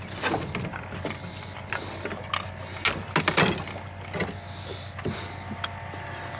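Sharp knocks and clatter of fishing gear being handled in a boat while a catfish is played in, loudest in a quick run of knocks about two and a half seconds in. A steady low hum sits underneath.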